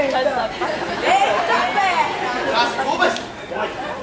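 Speech: actors' voices talking on a stage, with pitch rising and falling across the whole stretch.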